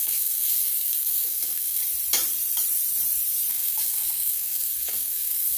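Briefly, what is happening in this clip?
Sliced onions sizzling in butter and oil in a stainless steel skillet while a metal spatula stirs and scrapes them.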